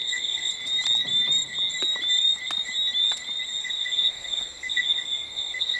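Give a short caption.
Evening chorus of many small calling animals: dense, rapidly repeated high chirps that overlap into one steady sound, with a few faint clicks.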